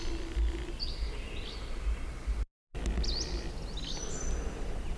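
Small birds chirping, with several short high calls that sweep in pitch, over a steady low outdoor rumble. The sound cuts out completely for a moment about halfway through.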